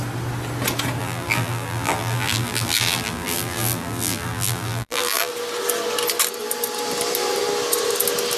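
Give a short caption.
Scattered clicks, knocks and rubbing as a rubber upper radiator hose and its clamp are worked onto their fittings by hand, over a steady low hum.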